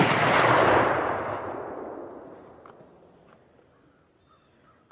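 A sudden loud boom that hits at once, holds for about a second, then fades away over the next three seconds, the high end dying out first.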